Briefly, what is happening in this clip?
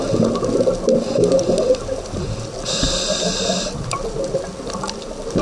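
Scuba diver breathing through a regulator underwater: a short hiss on each inhale.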